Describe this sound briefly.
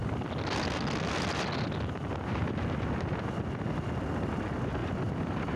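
Wind rushing over the microphone with the steady noise of a moving vehicle on the road.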